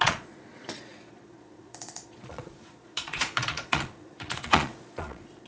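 Computer keyboard typing: a few separate key clicks, then short irregular bursts of keystrokes with pauses between, as a word is typed.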